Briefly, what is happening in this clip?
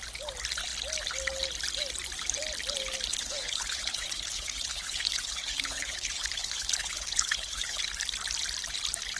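Stream water pouring over the edge of a small concrete weir, a steady splashing rush.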